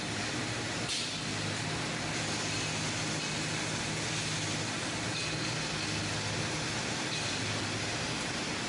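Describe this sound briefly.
Two-head CNC glass drilling machine running.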